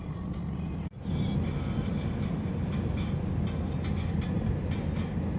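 A moving vehicle's steady low rumble with light rattling, cutting out abruptly about half a second in and coming back louder.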